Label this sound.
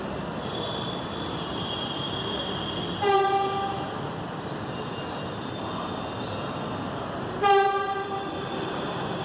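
train horn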